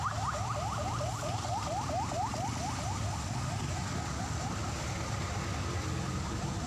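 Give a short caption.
Vehicle engine and wet-road traffic noise.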